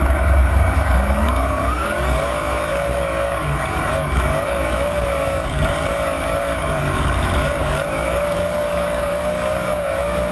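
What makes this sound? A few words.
race car engine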